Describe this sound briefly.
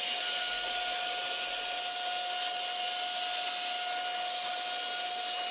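Small handheld cordless vacuum with a clear dust cup switched on and running, used to dust out a desktop PC: a steady high motor whine over rushing air.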